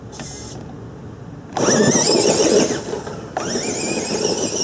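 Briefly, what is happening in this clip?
Tamiya Lunchbox RC truck's electric motor and gearbox whining in repeated bursts of throttle as it drives over loose dirt, each burst rising and falling with short quieter gaps between.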